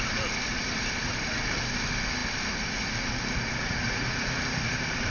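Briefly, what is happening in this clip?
Twin Evinrude outboard motors running steadily at speed, a constant hum, over the rush of the churning wake and wind on the microphone.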